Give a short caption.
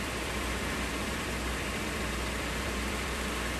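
Motorboat's gasoline engine running steadily underway, mixed with the rush of water and wind.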